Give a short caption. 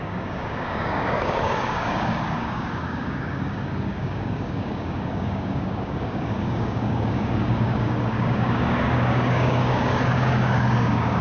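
Road traffic passing close by: several vehicles go past one after another.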